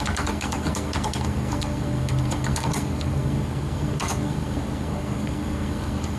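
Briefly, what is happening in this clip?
Typing on a computer keyboard: short bursts of keystrokes with pauses between them, over a steady low hum.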